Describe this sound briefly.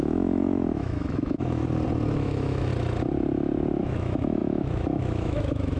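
Turbocharged Yamaha YZ450F dirt bike's single-cylinder four-stroke engine running under throttle, its revs rising and falling as it rides.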